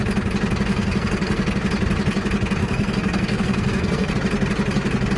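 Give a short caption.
Vehicle engine idling steadily, with a fast, even pulse.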